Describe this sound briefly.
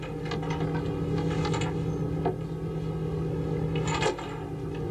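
A fishing boat's engine and winch run steadily with a low hum while the trawl warps are heaved in, with irregular sharp metal clicks and clanks from the chain and gear.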